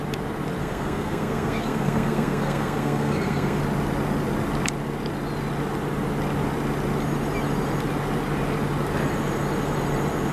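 Steady low hum of the cruise ship MS Eurodam's machinery and propulsion as the ship begins to move off the quay, its thrusters churning the water alongside the hull. The hum swells a little about one and a half seconds in and then holds steady.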